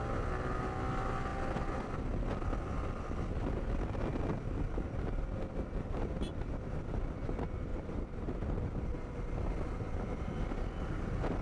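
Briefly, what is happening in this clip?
Yamaha R15 V3's single-cylinder engine running under way, with wind buffeting the microphone.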